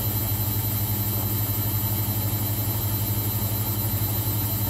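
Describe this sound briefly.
Bosch WFCX 2460 front-loading washing machine running with a steady, even low hum that neither pauses nor changes pitch.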